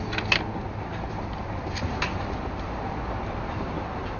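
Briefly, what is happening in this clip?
Steady road and engine noise inside the cab of a moving Ford cargo van.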